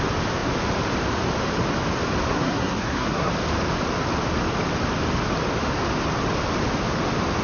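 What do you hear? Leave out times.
Fast-running stream rushing steadily, a loud, even noise of running water.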